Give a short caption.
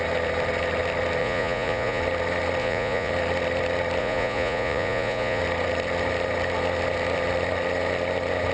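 66/80cc Chinese two-stroke bicycle kit engine running steadily while riding.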